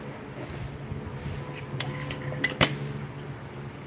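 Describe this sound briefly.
Dishes and utensils clinking and knocking: a scatter of separate clinks, some briefly ringing.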